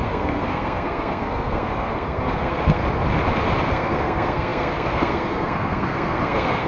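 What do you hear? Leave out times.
Wind rushing over the microphone of a camera on a moving bicycle, a steady low rumbling noise.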